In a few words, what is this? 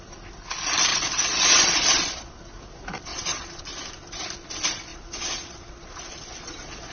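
pasta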